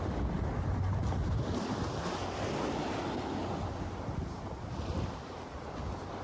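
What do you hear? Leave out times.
Waves breaking on a beach.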